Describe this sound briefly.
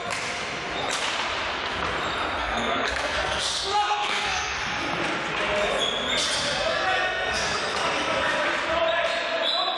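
Indoor field hockey in play in a sports hall: repeated sharp knocks of hockey sticks striking the ball and the ball hitting the wooden floor and boards, scattered irregularly, with players shouting to each other.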